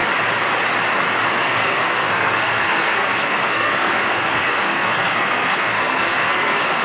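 Steady, even hiss of background noise picked up by the recording microphone, with nothing else standing out.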